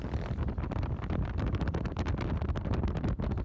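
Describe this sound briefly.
Wind buffeting the microphone at an open window of a moving car, mixed with road and engine noise; it stays loud and rumbling throughout.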